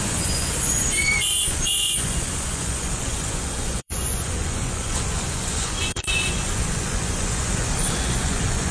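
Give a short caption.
Congested road traffic: many engines running at crawling speed in a jam.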